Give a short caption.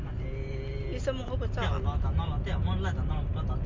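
Steady low rumble of a car driving along an unpaved dirt road, heard from inside the cabin.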